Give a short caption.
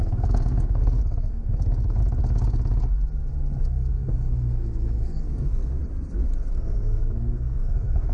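4x4 SUV's engine running under load in low gear through snow, heard from inside the cabin, its revs rising and falling several times, with frequent crunches and knocks from the tyres and running gear on the snow.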